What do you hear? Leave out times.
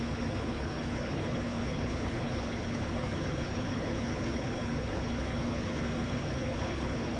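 Steady cockpit drone of a turboprop airliner on final approach: engine and propeller noise with air rushing past, under a constant low hum tone.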